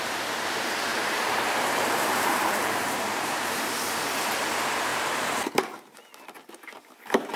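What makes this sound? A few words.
street noise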